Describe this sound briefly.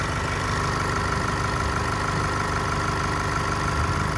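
Holden Colorado's 2.8-litre four-cylinder turbo-diesel idling steadily, being run to show that the used engine runs.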